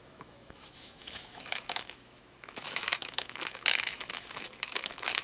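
A plastic candy wrapper crinkling in the hands, with sparse clicks at first, then a dense, louder run of rustles and clicks from about halfway through as candies are shaken out of it into a plastic toy cement mixer drum.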